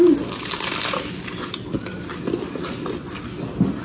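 Biting into a crisp-toasted sandwich with fried breadcrumb-coated chicken close to the microphone: a crunchy bite over about the first second, then quieter chewing.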